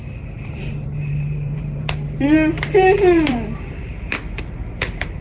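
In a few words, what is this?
hands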